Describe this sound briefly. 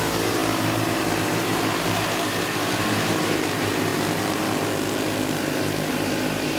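Several racing go-karts' small flathead engines running together at speed, a steady buzzing drone whose pitch shifts as karts pass.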